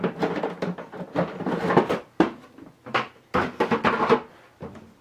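Plastic knocks, rattles and scrapes as a panel is pulled off the plastic housing of an LG LHD659EBL dehumidifier. The handling is busiest for the first three and a half seconds and thins out near the end.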